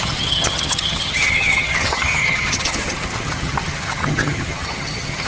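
Birds calling in short whistled phrases over a steady outdoor hiss of light rain, with scattered soft ticks of drops.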